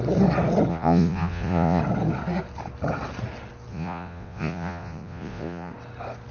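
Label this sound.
dog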